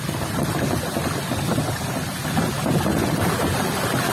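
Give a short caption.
Wheels of a sidecar rolling through shallow floodwater, a steady splashing and swishing of water thrown up by the tyres.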